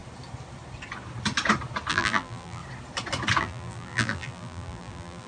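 Long-haired tuxedo cat chattering as it watches birds outside: three bouts of rapid jaw clicking, the longest about one and a half seconds in, then a shorter one and a brief one.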